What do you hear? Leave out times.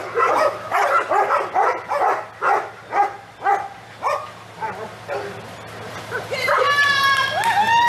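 Dogs barking rapidly and repeatedly.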